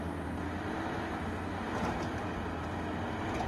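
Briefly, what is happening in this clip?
Terex RH30F hydraulic excavator working an Xcentric XR80 vibrating ripper into rock: the engine runs under load beneath a continuous hammering rattle of the ripper tip breaking rock.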